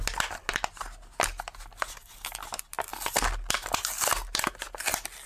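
A Matchbox die-cast car's blister card being opened by hand: plastic blister crinkling and card tearing, with many quick clicks and crackles. The car comes out of its packaging without much struggle.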